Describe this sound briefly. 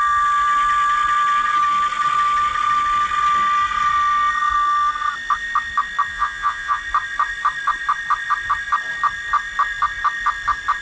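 Cicadas singing.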